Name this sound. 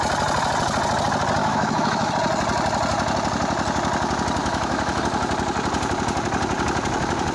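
diesel engine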